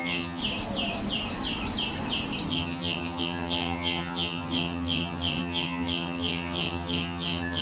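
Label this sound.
chirping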